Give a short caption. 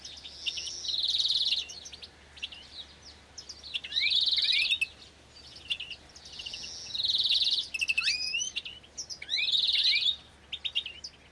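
Small finches calling in an aviary: many quick chirps that slide down in pitch.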